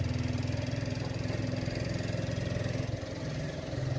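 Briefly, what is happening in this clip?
Small motorbike engine running steadily at low speed, with a couple of brief knocks along the way.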